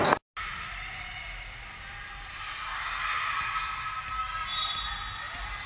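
Volleyball game in an echoing gym: players' shouts and cheers break off abruptly with a brief silence, then quieter hall noise follows, with calls from players and thuds of the ball being played.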